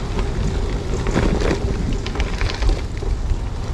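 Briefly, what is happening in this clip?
Gravel bike riding over a forest track: steady tyre noise and wind on the microphone, with scattered clicks and rattles.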